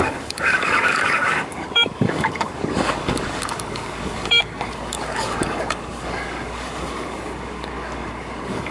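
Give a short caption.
Handling noise from a camera close to a fishing rod and spinning reel while a hooked fish is played.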